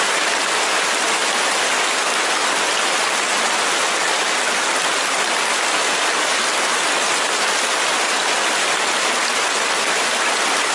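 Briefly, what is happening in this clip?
Steady recorded rain, an even hiss flecked with faint patter, the masking track laid over a subliminal audio.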